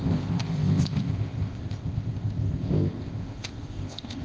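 A spring-loaded desoldering pump snapping a few times as it is fired on the potentiometer pins, sharp clicks over a steady low rumble of vehicle traffic.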